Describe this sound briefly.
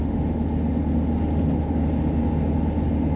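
Renault Master camper van's engine running steadily with tyre and road noise, heard inside the cab while driving: an even, unbroken low hum.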